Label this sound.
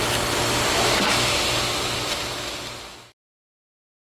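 background noise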